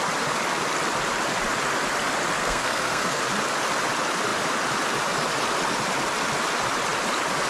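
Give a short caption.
Shallow river water rushing steadily over a stony riffle, the white water close by.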